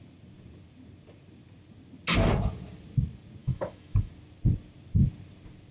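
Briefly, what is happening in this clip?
Handling sounds at a stereo microscope while it is brought into focus on a specimen.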